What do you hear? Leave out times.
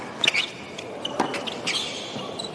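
Tennis rally on a hard court.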